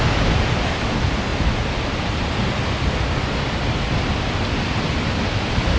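Tall waterfall plunging into a rock pool: a steady, even rush of falling water.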